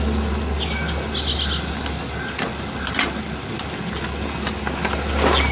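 A songbird sings one short phrase about a second in: a high slurred note, then a quick run of four or five notes. A few sharp clicks come in the middle, the loudest about three seconds in, over a low steady hum.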